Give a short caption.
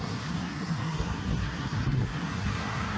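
Rolls-Royce Trent 1000 turbofans of a Boeing 787-9 spooling up for takeoff: a steady jet roar that slowly grows louder.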